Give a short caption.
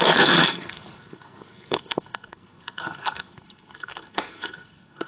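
Plastic parts of an Ecovacs Deebot Ozmo 950 robot vacuum being handled as its bumper is fitted back on.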